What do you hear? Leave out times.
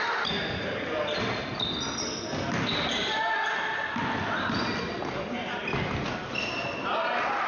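Live sound of a basketball game in a large gym: the ball bouncing on the hardwood, short high squeaks of sneakers and a steady din of players' and spectators' voices echoing in the hall.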